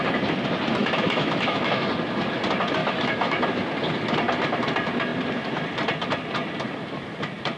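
Passenger coaches of a train rolling past, their wheels clicking over the rail joints in irregular clusters over a steady rumble, fading away as the rear of the train moves off.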